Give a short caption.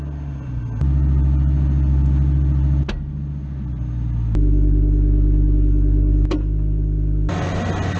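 Hummer H3 drivetrain heard from underneath while driving.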